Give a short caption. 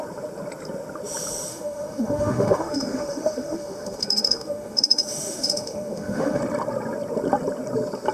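Scuba regulator breathing heard underwater.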